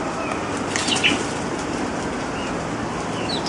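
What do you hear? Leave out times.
A brood of chicks peeping over and over in short, falling high notes, with a hen clucking now and then and scattered sharp clicks.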